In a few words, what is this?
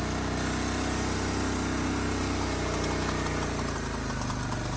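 ATV engine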